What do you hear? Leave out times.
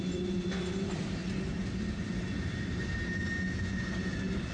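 Freight train tank cars rolling past with a steady rumble of wheels on rail. Thin, high-pitched wheel squeals come and go over it.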